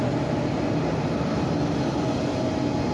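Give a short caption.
A stationary KTX-Sancheon high-speed train's power car is running its onboard ventilation and auxiliary equipment, giving a steady, loud mechanical hum as the train stands waiting to depart.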